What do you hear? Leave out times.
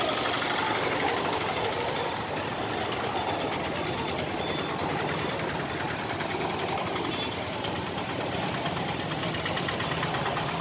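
Street traffic in a slow jam: the small engines of motorcycles, scooters and auto-rickshaws idling and running close by.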